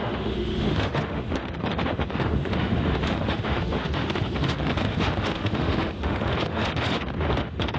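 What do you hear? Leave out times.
Hino RG bus's diesel engine heard from close behind on the road, mixed with heavy wind buffeting on the microphone.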